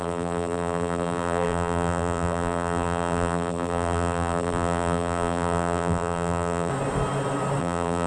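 Steady drone of aircraft engines running, several steady humming tones over an even rush.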